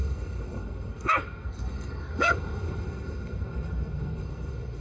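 Havanese puppy barking twice, two short barks about a second apart, the first much louder than the second.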